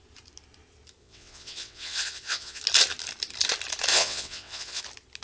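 Foil wrapper of an Upper Deck hockey card pack being torn open and crinkled by hand. There are a few light crackles at first, then a dense crinkling and tearing that is loudest in the middle and dies away about a second before the end.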